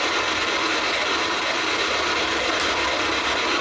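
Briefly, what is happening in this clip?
Steady hiss of static-like noise.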